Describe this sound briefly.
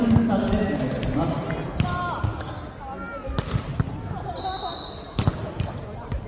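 Players' voices talking across a large, echoing gymnasium, with scattered thuds of balls bouncing on the wooden court floor.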